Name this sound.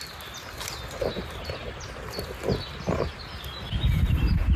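birds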